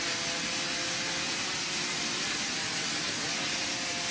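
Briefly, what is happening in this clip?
Industrial vertical band saw resawing timber planks: a steady machine hum and rasp of the blade through wood, its pitch sagging briefly and recovering several times as boards are pushed into the cut.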